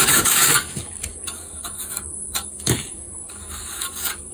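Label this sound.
trowel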